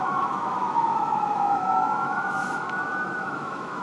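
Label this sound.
fire truck siren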